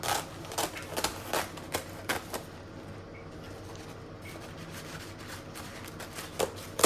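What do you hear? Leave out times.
Dried lotus leaves crackling and snapping as they are bent and pulled apart by hand, in irregular sharp crackles. The crackles come in two runs.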